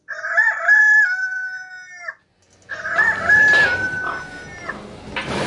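A rooster crowing twice, each crow about two seconds long with the same pitch that steps down and then holds. The second crow comes over a background of noise with other short sounds, the loudest a brief burst near the end.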